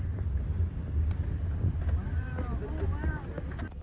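Steady low rumble of wind buffeting the phone's microphone and road noise from a moving car, with faint voices over it about halfway through.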